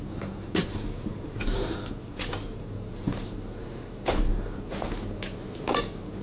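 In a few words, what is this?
footsteps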